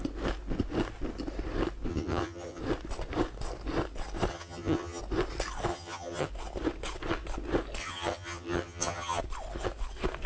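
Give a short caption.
Soft shaved ice being bitten and chewed close to the microphone: a continuous run of quick, crisp crunches.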